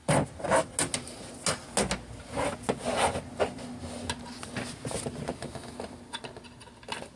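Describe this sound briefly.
Irregular clicks, knocks and scraping of cables being handled and plugged into the rear ports of a Beelink SER5 Pro mini PC, an Ethernet cable among them.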